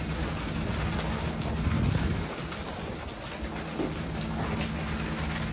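Constant rushing hiss of water spray and sea along a pole-and-line tuna boat over the steady hum of the boat's engine, which dips about the middle. Scattered sharp slaps come as skipjack tuna are flung onto the deck.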